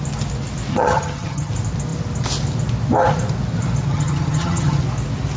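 A dog barking twice, faint single barks about two seconds apart, over a steady low background hum.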